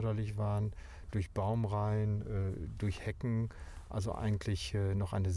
Weetfeld, Hamm, Germany - Ersatz-Aue entlang der Autobahn...
Looking at the Wetlands along the Motorway…
“Citizen Association Against the Destruction of the Weetfeld Environment”
(Bürgergemeinschaft gegen die Zerstörung der Weetfelder Landschaft)